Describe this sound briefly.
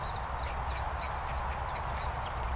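Steady low rumble of wind on the microphone.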